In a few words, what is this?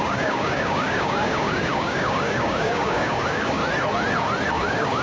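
siren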